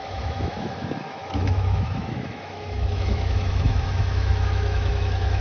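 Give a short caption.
A 1996 Honda Acty van's small three-cylinder engine idling with a steady low hum.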